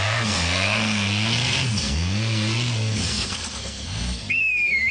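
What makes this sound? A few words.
car engine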